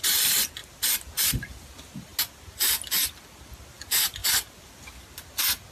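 Aerosol spray paint cans hissing in about a dozen short bursts, the longest near the start, as paint is sprayed onto the surface of water for hydro dipping.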